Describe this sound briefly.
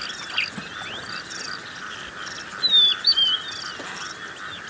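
Wild birds calling and chirping over a steady chorus of insects and frogs.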